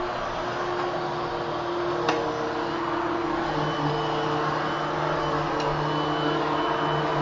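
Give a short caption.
Upright vacuum cleaner running steadily as it is pushed over a freshly cleaned polyester carpet.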